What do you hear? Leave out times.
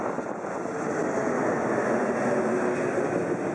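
Twin-engine jet airliner passing low overhead on final approach with gear down.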